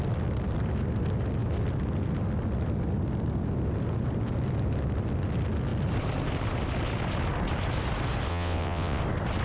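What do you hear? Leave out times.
Wind buffeting an action camera's microphone on a motorcycle at highway speed.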